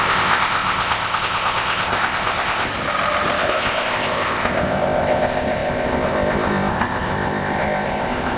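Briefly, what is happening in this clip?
Komatsu D41P-6 crawler dozer's diesel engine idling steadily.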